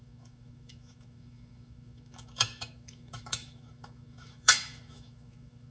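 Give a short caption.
Irregular small metal clicks and clinks as fasteners are pushed onto and fiddled with on a metal trim piece.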